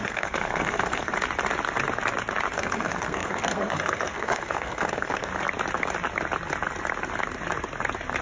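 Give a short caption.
A large crowd applauding.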